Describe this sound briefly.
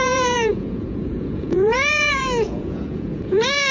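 Domestic cat meowing.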